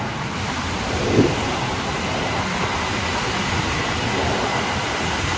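High-speed electric multiple-unit train rolling slowly along the platform, giving a steady low running noise with a faint steady high whine and a brief low bump about one and a half seconds in.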